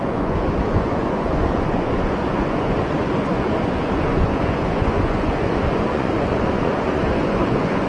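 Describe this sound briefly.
Steady rush of fast-flowing river water running over rocks.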